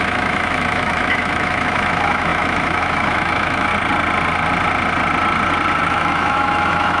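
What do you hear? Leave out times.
Motor-driven hydraulic power pack for a wire-stressing jack running steadily with a constant hum while its control valve is worked to pressurise the jack.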